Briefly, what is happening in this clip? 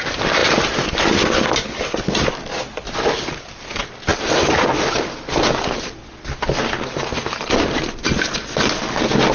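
Cordura nylon backpack (Maxpedition Pygmy Falcon II) and gear rustling and knocking as items are handled and packed back into it, in irregular bursts.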